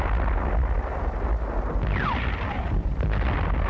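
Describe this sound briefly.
Tank guns firing and shells bursting over a continuous heavy rumble.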